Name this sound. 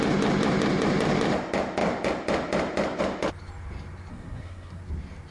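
hammer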